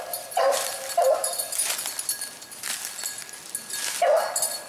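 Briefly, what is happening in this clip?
A single rabbit hound baying while running a rabbit's trail.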